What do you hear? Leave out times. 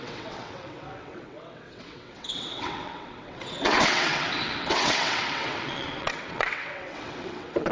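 Sharp cracks of a racquetball struck by racquets and hitting the court walls during a rally, over the chatter of voices in a large hall.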